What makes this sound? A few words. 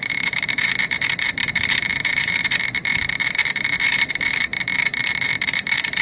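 Geiger counter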